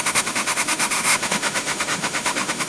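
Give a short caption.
Black felt-tip marker rubbing on lined notebook paper in quick back-and-forth colouring strokes, faint and scratchy, with a few short breaks.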